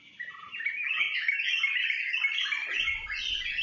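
Birds chirping in a busy chorus of many short, overlapping calls, with a thin steady high tone above them and a low rumble joining about three seconds in.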